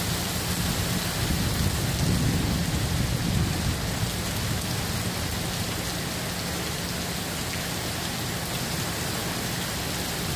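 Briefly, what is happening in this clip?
Heavy rain pouring steadily on the street.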